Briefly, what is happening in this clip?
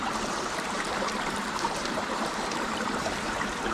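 Small mountain creek running shallow over rocks: a steady, even rush of flowing water.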